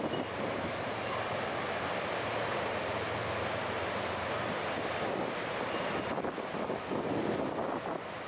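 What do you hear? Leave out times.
Steady rushing of a large waterfall, the High Falls of the Genesee River, pouring into its gorge.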